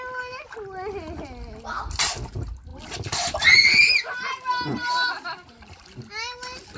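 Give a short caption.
Young children chattering, calling out and squealing while water splashes and sloshes around them in an inflatable paddling pool.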